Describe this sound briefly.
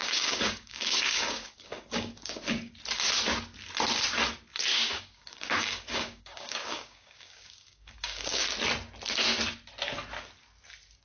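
Crunchy slime full of small beads being squeezed and kneaded by hand, crackling and popping in repeated bursts with short pauses between squeezes.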